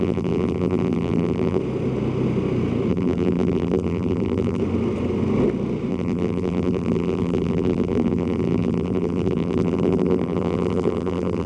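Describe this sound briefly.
Motorcycle engine running under way, its pitch shifting up and down several times with the riding speed, over steady road and wind noise.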